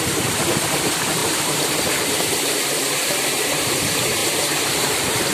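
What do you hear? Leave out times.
Steady rushing and splashing of water thrown up by the wheels of a van driving through shallow floodwater on a road, with a faint steady hum beneath.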